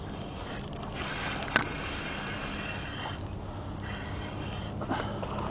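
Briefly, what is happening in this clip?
Fishing reel being cranked in spells, its gears whirring and ratcheting as a hooked fish is reeled in.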